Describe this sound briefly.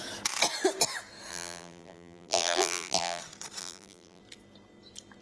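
Cooked sea snails being sucked out of their shells by mouth: two loud slurps.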